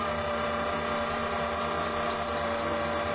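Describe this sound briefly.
Electric drive motors of a radio-controlled model tug boat running steadily, a whine with several fixed tones over a steady rush.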